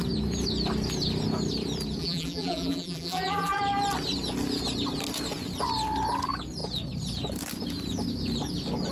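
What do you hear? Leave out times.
Chickens: a constant, rapid run of short high peeping chirps.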